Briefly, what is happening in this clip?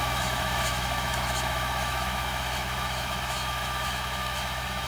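Tractor engine running steadily under load as it pulls rotary 'hedgehog' weeders through potato rows. It fades gradually as the tractor moves away.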